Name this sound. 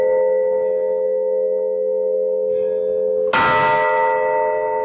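church bell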